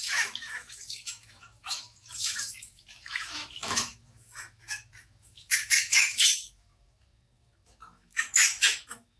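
Water splashing in several irregular bursts as it is poured from a plastic bowl over a baby monkey standing in a plastic wash basin. The loudest splashes come about five and a half seconds in and again near the end.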